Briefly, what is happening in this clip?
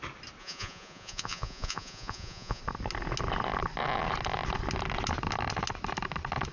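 Split firewood burning in a wood-burning tent stove, crackling and popping.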